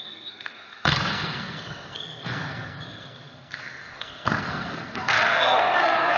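A volleyball rally in a reverberant sports hall: the ball is struck sharply about one, two and four seconds in, with short shoe squeaks on the court floor between the hits. Players shout and cheer loudly near the end as the rally is decided.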